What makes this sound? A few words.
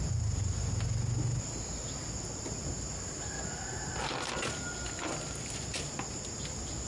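rooster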